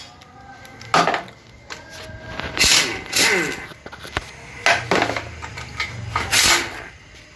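Impact wrench run in about six short bursts, spinning out the oil-pan bolts of an automatic transmission; after each trigger pull the tool's motor winds down in a falling whine.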